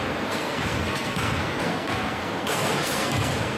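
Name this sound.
basketball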